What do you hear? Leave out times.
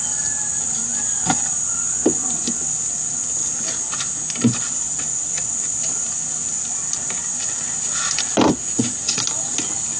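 A phone being handled and bumped against the body and clothing: scattered sharp knocks and rubbing.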